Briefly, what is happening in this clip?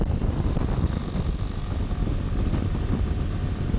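Motorcycle engine running under light throttle as it pulls uphill, under heavy wind rush on the microphone.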